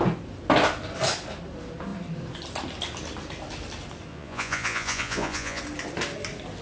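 Soft handling noises on a work table: a few light rustles and taps at the start, then a quick run of small clicks about four and a half seconds in.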